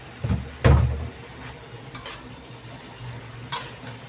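A metal ladle knocking and scraping against a steel wok as stirring of pork intestines and spice paste begins. Two heavy knocks come in the first second, the second the loudest, followed by a few lighter clinks.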